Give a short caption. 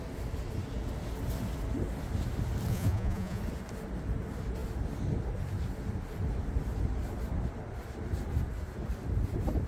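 Outdoor city background noise while walking: a steady low rumble with no distinct events.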